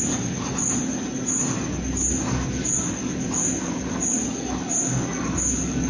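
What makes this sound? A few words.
cricket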